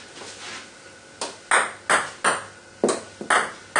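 Table tennis ball struck by the bat on serves and bouncing on the table: a quick run of about seven sharp ticks in two clusters, starting about a third of the way in.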